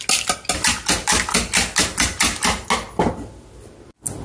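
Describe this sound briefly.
Kitchen utensils clinking and knocking against bowls and dishes as food is prepared.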